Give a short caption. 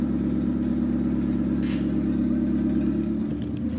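Honda CRX Si's four-cylinder engine running as the car drives off slowly, its note rising and falling a little with the throttle. A few sharp knocks come in between.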